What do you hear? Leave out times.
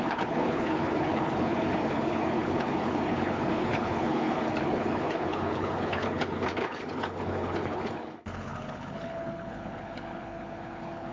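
Compact excavator's diesel engine running steadily while the bucket digs, with scattered clicks and knocks of rock and dirt.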